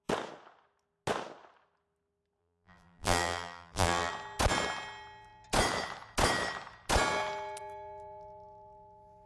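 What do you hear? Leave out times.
Semi-automatic FN 1910/22 pistol in 7.65 mm (.32 ACP) being fired.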